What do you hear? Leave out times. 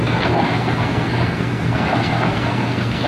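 Splashing of a child swimming backstroke in a pool, arms slapping the water.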